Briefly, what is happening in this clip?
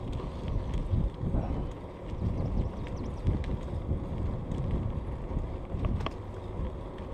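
Bicycle ridden along a rough towpath: steady tyre rumble and wind noise.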